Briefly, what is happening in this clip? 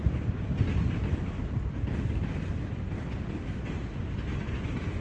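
Freight train's boxcars and flatcars rolling past.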